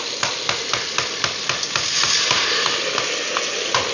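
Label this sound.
frying pan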